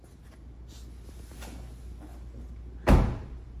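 A car door shut: a single heavy thump about three seconds in, after a few seconds of faint rustling and handling noise.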